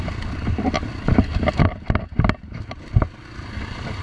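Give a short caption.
Husqvarna dirt bike engine running as the bike is ridden over a rough trail, the throttle opening and closing so the engine note rises and falls, with frequent sharp knocks and rattles from the bike jolting over bumps.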